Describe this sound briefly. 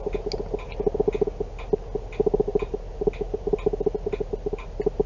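Camera autofocus motor buzzing in rapid, uneven bursts as it keeps hunting for focus.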